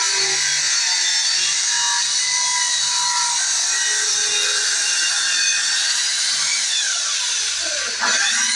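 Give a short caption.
Corded handheld power tool running and cutting into a wooden panel door, with a steady high-pitched motor whine.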